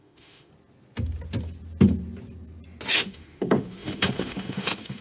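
Hands handling trading cards and packaging on a tabletop: rubbing and shuffling with a string of light clicks and taps. These begin after about a second of near silence.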